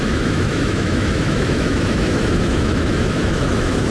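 Heavy ocean surf breaking and washing up the beach, a steady rushing noise, with wind rumbling on the microphone.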